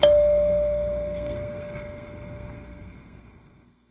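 A single chime struck once, one clear ringing tone that dies away slowly over about three and a half seconds.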